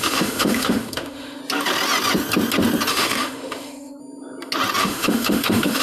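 Motorcycle electric starter cranking a cold engine in three bursts of about two seconds each, with a short pause before the last. The engine does not catch: a failed cold start on a freezing morning.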